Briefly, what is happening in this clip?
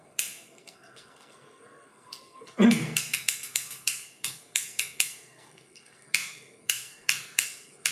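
Thin plastic packaging crinkling and crackling in quick runs of sharp crackles as a modular switch is unwrapped from its bag.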